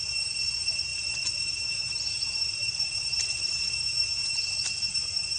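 Steady high-pitched insect chorus: one unbroken note with a higher overtone, over a low rumble, with three faint clicks.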